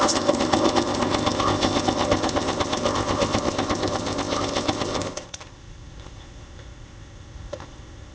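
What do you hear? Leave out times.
Singer portable electric sewing machine stitching with a ruffler foot attached: motor hum with a fast, even clatter of the needle and ruffler blade as the fabric is gathered.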